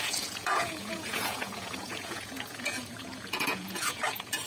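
Spatula scraping and clanking against a metal kadai as meat is stirred and slow-fried in spiced oil (kosha), over a low frying sizzle. The clanks come irregularly, the loudest about three and a half seconds in.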